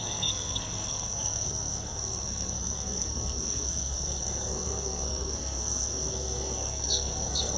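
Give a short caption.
Steady, high-pitched insect chorus: two continuous shrill tones with no break, over a low steady rumble.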